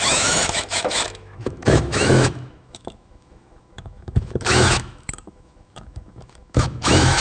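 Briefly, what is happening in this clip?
Impact wrench hammering in four bursts as it drives the centre bolt of a flywheel puller, pressing the RZR XP 1000's flywheel off the crankshaft.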